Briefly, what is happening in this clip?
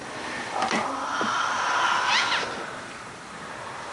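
People breathing hard and gasping nearby, in two long breathy swells.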